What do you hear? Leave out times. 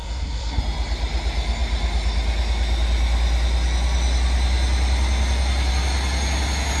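A Class 57 diesel locomotive's EMD two-stroke V12 pulling away under power.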